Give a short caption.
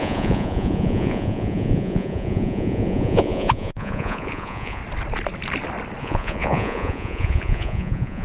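Rushing surf water and wind buffeting the microphone in choppy waves.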